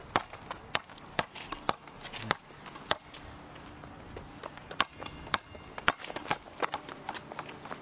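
Footsteps on a concrete sidewalk: a run of irregular sharp taps, spread unevenly over several seconds.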